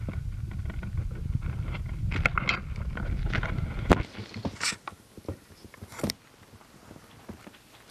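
Low rumbling handling noise with rustling of blankets, which cuts off about halfway through with a sharp click. After that come scattered soft rustles and ticks, then it goes quiet.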